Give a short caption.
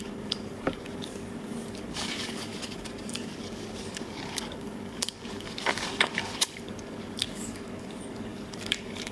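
Cooked giant tiger prawns being cracked and peeled apart by hand close to the microphone: scattered sharp crackles and clicks of shell with wet squishing, over a steady low hum.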